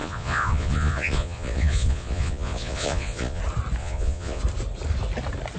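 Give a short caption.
A flock of Muscovy ducks moving about on dirt and calling softly in brief, scattered calls, with a person's footsteps close by.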